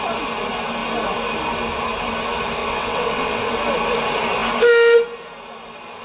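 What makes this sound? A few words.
steam locomotive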